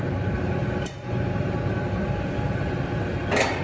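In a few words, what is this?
level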